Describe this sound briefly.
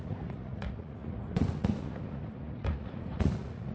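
Fireworks display.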